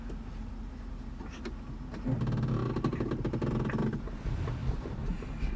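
A motor vehicle running, growing louder for about two seconds in the middle, over a steady low rumble with a few faint clicks.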